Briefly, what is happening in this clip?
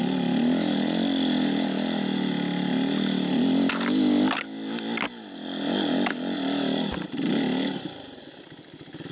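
Enduro dirt bike engine running under changing throttle, its pitch rising and falling.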